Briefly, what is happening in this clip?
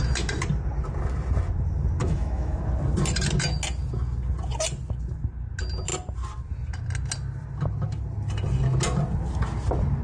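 Irregular metallic clicks and clinks from a threaded brake caliper piston compression tool being turned and worked against the rear brake caliper.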